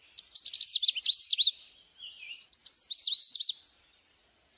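Birdsong: a songbird singing quick, high chirps and whistled notes in two bursts, dying away near the end.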